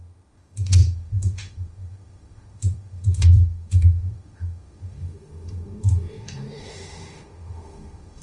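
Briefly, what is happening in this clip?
Typing on a computer keyboard close to the microphone, each keystroke with a dull low thud under the click.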